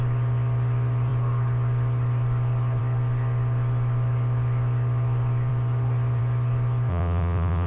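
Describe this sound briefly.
Steady low electrical mains hum, with a thinner buzz of overtones above it, unchanging throughout.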